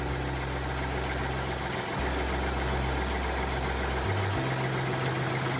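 Tractor engine idling steadily with a low hum and a rattly chug over it; the hum shifts in pitch a few times.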